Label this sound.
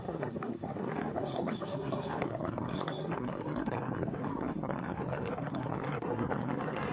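wind noise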